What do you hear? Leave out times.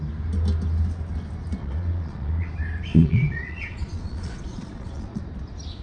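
Small birds chirping and singing on and off, with scattered knocks of bowls and kitchenware being handled.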